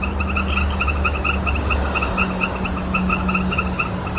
Sound effects > Animals
Birds and frogs
birds, forest, frogs, nature, toads